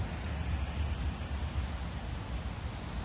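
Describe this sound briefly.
Steady outdoor city noise: a low, uneven rumble with an even hiss over it, from street traffic and wind on the phone's microphone.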